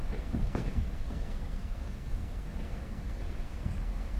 Recording from my garden just as lockdown is really easing, on World Listening Day using Rode microphones in ORTF configuration onto a Zoom F6 recorder. Weather conditions are light rain #wld2020 #worldisteningday
18 July 2020, 11:00